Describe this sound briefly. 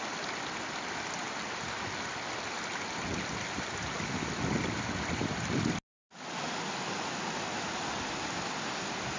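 Rushing river rapids, a steady water noise.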